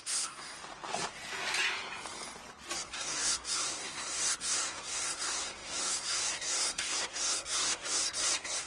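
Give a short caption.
Stiff-bristle hand brush scrubbing dry dirt off the fins of an air-conditioner condenser coil in fast, repeated scraping strokes.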